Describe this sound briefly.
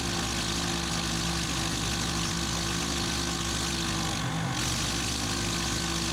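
Small tiller-steered boat engine running under way.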